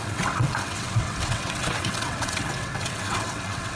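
Spatula stirring and folding cream into mashed potato in a nonstick pot: soft squelching and scraping, with a few short knocks against the pan between about half a second and one and a half seconds in.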